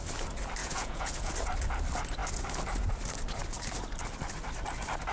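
A dog panting in short, uneven breaths.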